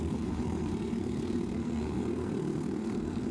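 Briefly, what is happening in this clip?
A pack of quarter-midget race cars running laps together, their small engines making a steady, continuous drone.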